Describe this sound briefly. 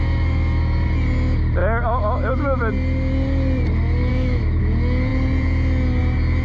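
Ski-Doo Freeride 850 Turbo snowmobile's two-stroke engine revving up and down over and over as the sled pushes through deep powder.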